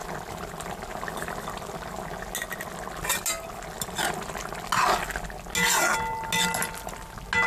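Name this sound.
stirring spoon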